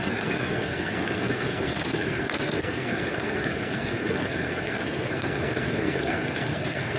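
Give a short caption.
Waterfall water rushing steadily, with a few brief sharp clicks scattered through it.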